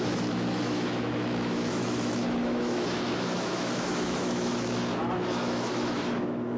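Construction buck hoist running: the cage's rack-and-pinion drive gives a loud, steady mechanical drone with a constant humming pitch. It cuts in suddenly just after the start as the hoist gets going.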